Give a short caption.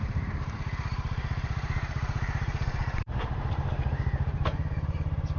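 Small motorcycle engine running steadily at riding speed, heard from on the bike, with a steady low drone.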